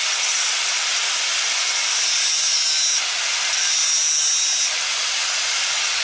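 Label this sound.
angle grinder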